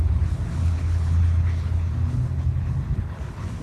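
Steady low hum of a motor vehicle engine running.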